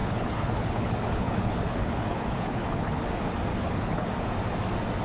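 Steady hum and hiss of a laser welding machine's equipment running, its cooling fans included, with a faint click near the end.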